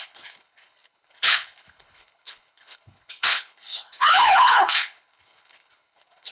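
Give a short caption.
Nerf foam-dart blasters, one a revolver-style Strongarm, firing.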